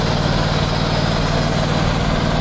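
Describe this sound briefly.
Wood-Mizer portable band sawmill running, its engine held at speed while the band blade saws through a log, with a steady high hiss over the engine.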